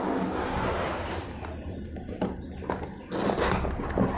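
Cardboard laptop box being moved on a table and opened by hand: a scraping hiss for the first second or so, then scattered knocks and clicks, and a louder rustle about three and a half seconds in.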